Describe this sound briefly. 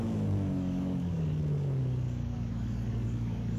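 Several supercar engines running loud and deep at low revs, with quick throttle blips whose pitch rises and falls.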